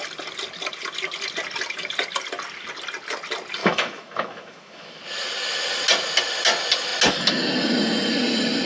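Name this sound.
pouring water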